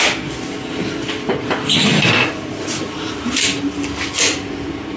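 A few sharp knocks and clicks, with one louder clatter about two seconds in, over a faint steady hum.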